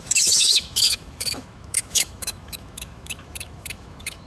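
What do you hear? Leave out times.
Dry pine-needle litter crackling and rustling as macaques move about on it: a run of sharp, irregular clicks.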